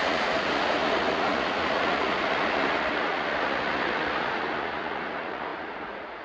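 Boeing 787-8's Rolls-Royce Trent 1000 jet engines at reverse thrust on landing rollout: a loud, steady rush with a faint whine that falls in pitch about halfway through. The noise fades over the last two seconds as the reversers throw up snow.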